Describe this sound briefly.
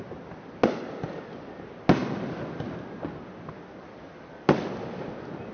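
Aerial firework shells bursting one after another.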